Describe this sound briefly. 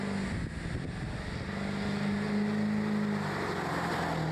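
Ford Super Duty pickup's 7.3 L Powerstroke turbo-diesel V8 driving up and passing by. A high turbo whistle falls in pitch as the truck goes past.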